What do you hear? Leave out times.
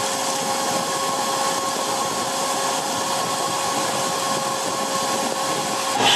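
Shop vacuum running steadily with a high motor whine, its hose sucking up spent sandblasting grit from the bare steel inside a boat hull.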